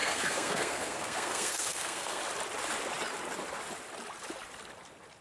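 Lakeshore ambience of water lapping and washing, a steady noise that gradually fades out to silence near the end.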